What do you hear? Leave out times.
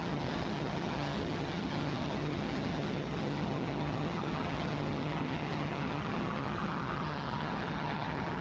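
Steady tyre and wind noise of a car driving at highway speed.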